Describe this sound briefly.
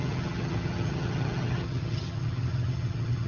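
BMW E46 325xi's M54 inline-six running at idle with a loud exhaust note, because the front of the exhaust is not bolted to the header and leaks there.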